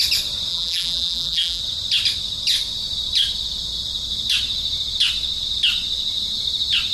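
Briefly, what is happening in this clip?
A steady high insect trill, like crickets.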